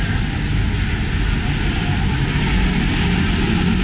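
Steady rumble of city street traffic, engines running with a low hum that grows slightly louder toward the end.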